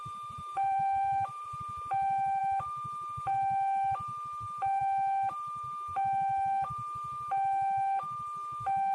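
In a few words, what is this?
level crossing alarm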